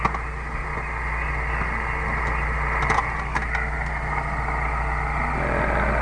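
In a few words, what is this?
radio case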